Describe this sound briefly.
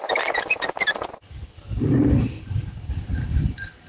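A child's voice speaking in short bits.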